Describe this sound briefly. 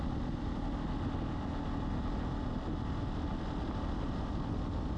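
Hawk X 250 dual-sport motorcycle being ridden at a steady speed: engine drone under heavy wind rush on the microphone.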